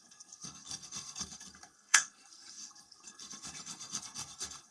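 Ripe tomatoes being grated by hand on a metal box grater: rapid, repeated wet scraping strokes, about three a second, in two runs with a short pause between them. A single sharp click comes a little after two seconds in.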